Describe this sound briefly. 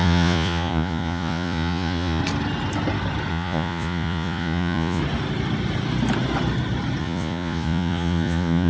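Outdoor street ambience: a steady rumble of motor-vehicle engine noise.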